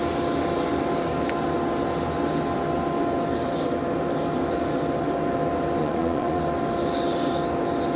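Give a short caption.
Dust extractor and wood lathe running with a steady hum, while 240-grit abrasive paper rubs against a spinning wooden bottle stopper in short spells of hiss.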